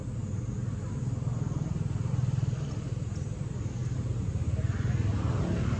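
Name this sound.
background rumble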